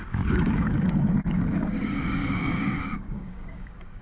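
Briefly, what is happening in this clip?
Scuba diver breathing through a regulator underwater.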